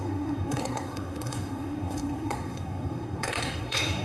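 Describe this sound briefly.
A metal spoon scraping and clinking against a clear bowl and the rim of a stainless-steel pressure cooker as dough pieces are pushed into the pot, with several sharp clinks.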